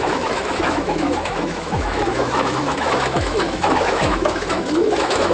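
Domestic racing pigeons cooing in their loft, several birds calling over one another.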